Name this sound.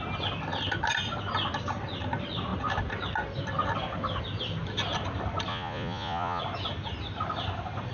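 chicken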